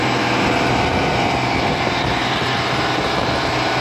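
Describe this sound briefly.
Motorboat engine running steadily at speed, mixed with the rush of wind and churning water from the hull and wake.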